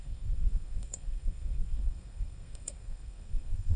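A handful of faint, sharp clicks at a computer, one of them a close pair, over a low steady hum of room noise.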